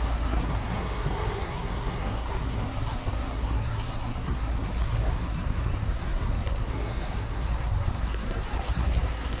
amsterdam. herengracht, water birds and a boat
a water bird family passing by on the herengracht channel followed by a classical amsterdam channel motor boat
international city scapes - social ambiences and topographic field recordings